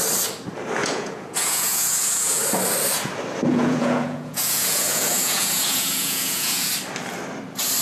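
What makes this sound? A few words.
spray can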